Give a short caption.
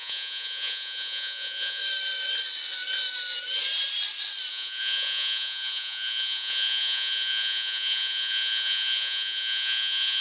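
A hand chisel scrapes paint off the serrated steel jaw teeth of a pipe vise in short, irregular strokes.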